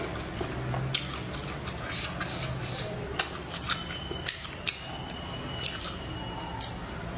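Close-miked chewing of grilled pork sausage, with wet mouth smacks and sharp clicks at irregular intervals.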